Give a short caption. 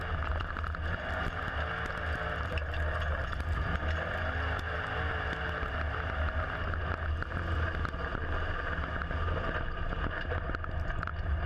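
IMCA Modified race car's V8 engine running at a fairly steady pitch, heard from inside the cockpit with a deep rumble underneath. There are no big revs or lifts, only slight wavering in pitch.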